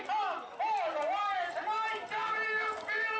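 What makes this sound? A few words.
voice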